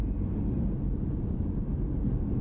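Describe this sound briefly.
Car driving on a town road, heard from inside the cabin: a steady low rumble of engine and tyres.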